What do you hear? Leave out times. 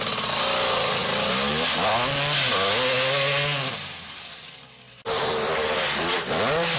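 1991 Honda CR250 dirt bike's two-stroke single-cylinder engine revving hard under riding load, its pitch repeatedly rising and dropping with the throttle. It fades as the bike moves off.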